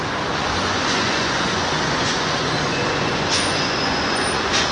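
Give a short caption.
Steady road noise of a car driving, tyres and engine heard from inside the taxi.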